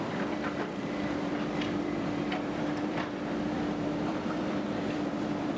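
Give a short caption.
JCB 3DX backhoe loader's diesel engine running steadily under load while the backhoe arm digs, with a steady hum and a few short knocks.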